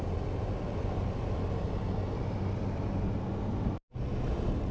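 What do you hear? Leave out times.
Vehicle engine and road noise heard from inside the cab while driving, a steady low drone whose pitch shifts a few times with speed.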